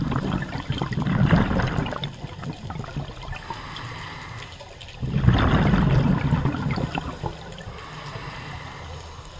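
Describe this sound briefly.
Scuba regulator breathing heard underwater.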